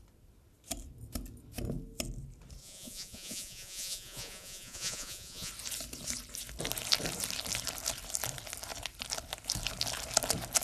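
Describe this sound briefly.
Wire whisk beating egg yolks and sugar in a glass bowl, its wires scraping and clicking against the glass in quick continuous strokes as the sugar dissolves and the mixture turns pale and creamy.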